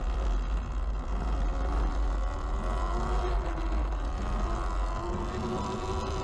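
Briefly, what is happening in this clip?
Eride Pro SS 72-volt electric dirt bike under way.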